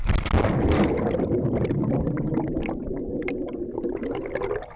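Loud water splashing and gurgling that starts suddenly, with a dense rush and many small crackles, and drops off near the end.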